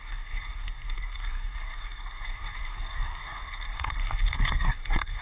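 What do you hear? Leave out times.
Mountain bike riding fast down a rough dirt trail: a steady rumble of tyres on dirt, broken by bouts of rattling and clattering as the bike hits roots and rocks.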